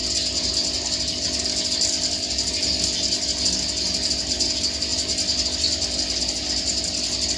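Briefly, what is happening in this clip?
Aquarium filter pump and aeration running: a steady hum with a few constant tones under an even hiss.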